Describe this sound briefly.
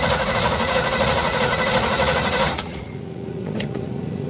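Newly built 350 Chevy V8 marine engine in a ski boat running.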